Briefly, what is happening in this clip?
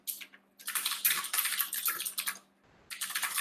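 Computer keyboard typing: irregular runs of keystrokes.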